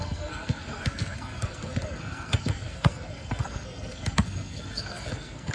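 Basketballs bouncing on an outdoor hard court: a run of irregular dull thuds from more than one ball, the loudest about four and a half seconds in.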